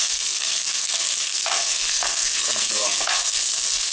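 Chicken pieces sizzling in hot oil in a frying pan that is being tossed to mix them, with a few brief scraping sounds of the food sliding in the pan.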